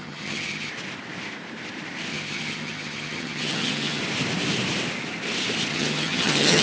Sound effects > Natural elements and explosions
A tennis racket is set in a appropriated place under a stong wind during low tide.